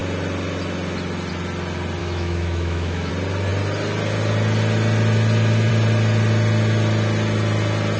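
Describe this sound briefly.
Peugeot 407 petrol engine running to warm up after an ignition coil replacement, heard from inside the cabin.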